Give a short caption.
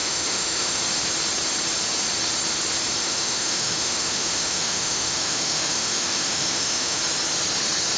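Handheld concrete-cutting saw cutting a concrete floor, its blade shroud drawing dust through a hose into a running bucket dust vacuum: a steady, loud, high rushing noise with a faint low hum, unbroken throughout.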